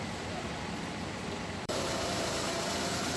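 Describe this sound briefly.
Double-decker bus engines idling, with a steady hum of traffic.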